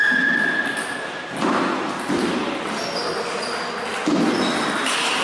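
Table tennis play in a large echoing hall: knocks of the ball and bats with thumps of footwork, and a few high squeaks, one drawn out for about a second near the start.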